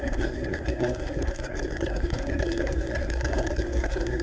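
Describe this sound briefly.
Steady rumble of wind on the microphone and mountain-bike tyres rolling over a gravel track, with scattered short clicks and rattles from the bike.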